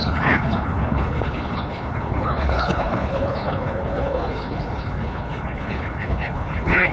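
Domestic ducks calling, scattered short quacks in a farmyard flock, with one louder call near the end.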